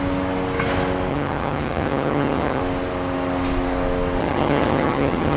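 Small diesel shunting locomotive's engine running steadily as it moves off with a freight wagon, a droning note with a few light knocks, getting louder and rougher about three and a half seconds in as exhaust smoke puffs from it.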